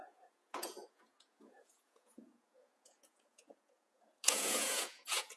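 Gloved hands forcing a wired GFCI receptacle and stiff solid 12-gauge wires into a wall box: a few faint clicks and rubs, then a louder half-second scraping rustle near the end and a shorter one just after.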